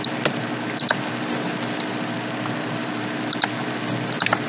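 Computer mouse button clicks, a few quick pairs of sharp clicks spread out against near silence, as points are picked to place dimensions in AutoCAD.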